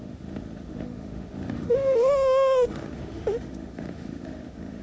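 Folded-ear tabby cat purring as it is stroked, a steady rough hum, with one drawn-out wavering mew about two seconds in and a short chirp a second later.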